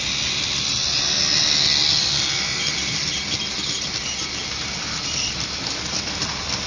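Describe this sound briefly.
Model trains running on the track: a steady electric-motor hum and rolling wheel noise from the diesel locomotives and freight wagons, with a few sharp clicks.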